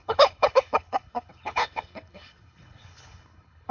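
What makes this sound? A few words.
rooster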